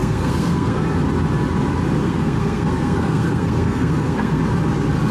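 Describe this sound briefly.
Steady rushing background noise that does not change.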